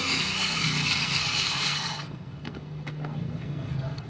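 Electric ice shaver grinding a block of ice into a bowl: a loud, steady rasp that cuts off suddenly a little over two seconds in, over a steady low hum. A few light clicks follow as the bowl is handled.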